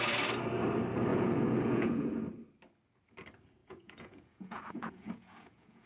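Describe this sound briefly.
Drill press running with its bit boring into a turned cedar piece, a steady machine hum with cutting noise.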